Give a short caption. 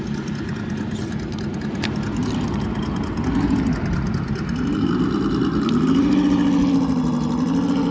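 Small motor whirring, its pitch rising and falling.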